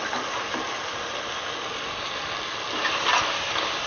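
Tomato masala sizzling in a pressure-cooker pot, with a steady hiss throughout. A steel spoon stirs and scrapes through it, more audibly about three seconds in.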